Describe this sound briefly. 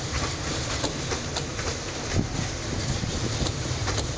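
Long train of open-top freight wagons rolling past: a steady rumble of wheels on rail, with irregular clacks as the wheels cross rail joints.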